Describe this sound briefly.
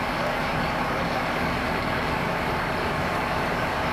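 Diesel locomotive engine idling steadily while the loco turns on a turntable.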